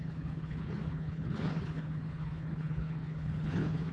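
Supercar engine idling with a steady low hum, plus two short louder bursts, one about one and a half seconds in and one near the end.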